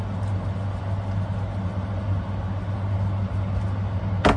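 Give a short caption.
Cooking sounds at a stovetop skillet of potatoes being seasoned and stirred.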